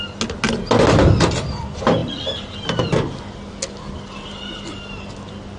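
Handling noise on a corrugated metal roof: a scraping bump about half a second in, then two lighter bumps, as the worker moves and presses a sealant patch by hand. Birds chirp faintly in the background.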